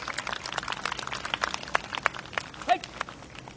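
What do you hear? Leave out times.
Several voices call out together.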